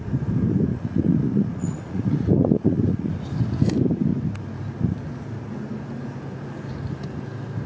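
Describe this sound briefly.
Road traffic.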